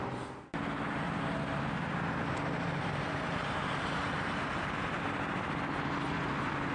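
Robinson R44 helicopter in flight: a steady drone of its six-cylinder Lycoming piston engine and rotor. The sound fades away and cuts back in abruptly about half a second in.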